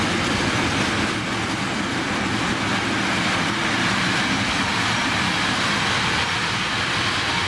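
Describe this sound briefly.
Container freight train rolling past, a steady rumble and rattle of the wagons' wheels on the rails.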